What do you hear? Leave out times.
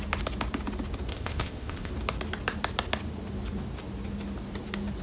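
Chanel Healthy Glow Gel Touch cushion puff patting foundation onto the face: many soft, quick, irregular taps against the skin.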